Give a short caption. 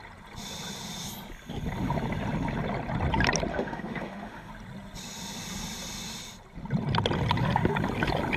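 Scuba diver breathing through a regulator underwater.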